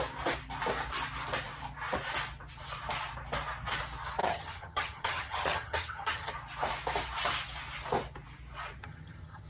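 A dog's claws clicking and scrabbling on a hard floor as she spins chasing her tail: quick, irregular clicks, several a second, dying away near the end.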